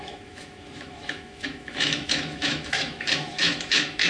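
Metal clicking and scraping as a heavy anamorphic lens is fastened by hand into the lens holder of a Bauer B 8 B cinema projector: a run of irregular small knocks starting about a second in.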